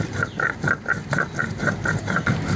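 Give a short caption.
Stone roller worked back and forth over a flat grinding stone (sil-batta), grinding wet red paste.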